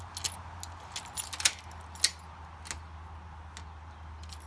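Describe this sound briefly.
A bunch of keys jangling and clicking as a key is turned in a door's lock cylinder to lock it, with several sharp metallic clicks.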